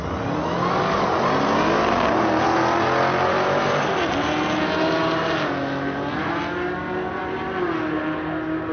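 Two drag cars launching off the start line at full throttle and pulling away down the track. The engine pitch climbs through each gear and drops back at each upshift, and the sound eases slightly as the cars recede.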